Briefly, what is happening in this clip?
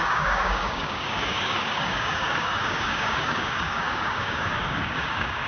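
Steady rushing road and wind noise from a moving vehicle.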